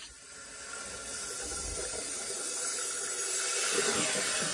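Water rushing into the drained tank of a Rheem Performance electric water heater as the supply valve is opened slowly: a hiss that grows louder over the first couple of seconds, then holds steady.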